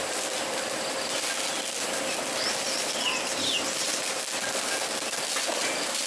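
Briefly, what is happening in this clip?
Chickens clucking and birds chirping over and over, with a faint steady hum underneath.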